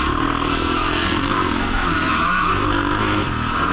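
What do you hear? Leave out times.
Husqvarna FC450 single-cylinder four-stroke motocross engine ridden hard around a dirt track, revving up and dropping back again and again as the rider works the throttle and gears.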